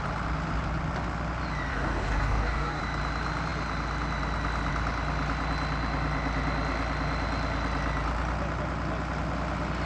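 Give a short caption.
Farm tractor engine running steadily while the tractor works a log with its front loader.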